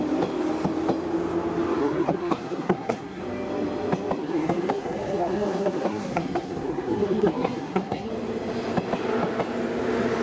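Electric train running on the rails, its wheels clicking over the rail joints many times while a motor hum slowly rises in pitch.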